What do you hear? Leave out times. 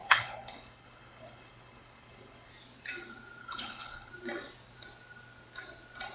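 Computer mouse clicking.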